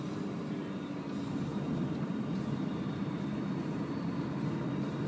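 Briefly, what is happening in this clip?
Steady tyre and road noise inside the cabin of a Renault ZOE electric car driving along, with faint steady tones above the noise and no engine.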